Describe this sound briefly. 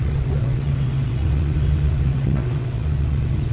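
Diesel engine of an UltraTrex mini amphibious excavator running with a steady low hum while it digs.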